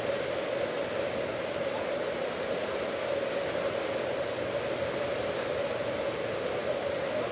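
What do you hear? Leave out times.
Steady rain falling, an even, unbroken wash of noise that holds the same level throughout.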